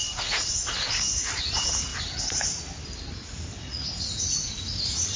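Birds chirping and calling in high, short phrases over a steady low rumble, with a few soft rustles and a single sharp click a little before halfway.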